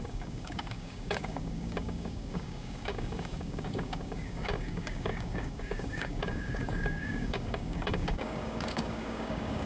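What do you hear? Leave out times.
A car driving, heard from inside the cabin: a steady low engine and road rumble, with many short clicks and knocks from bumps and rattles.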